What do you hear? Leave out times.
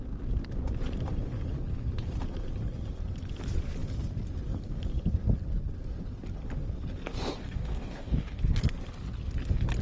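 Mountain bike rolling over a bumpy dirt trail: wind buffeting the microphone over the low rumble of the tyres.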